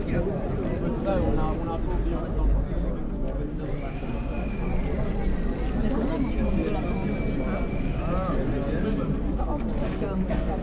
Ottignies-Louvain-la-Neuve, Belgique - Place des Sciences
Students enjoy the sun, on a nice square.
Ottignies-Louvain-la-Neuve, Belgium, 10 March 2016